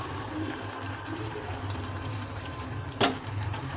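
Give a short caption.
Maggi instant noodles simmering in a pot of water on the stove, a low steady bubbling.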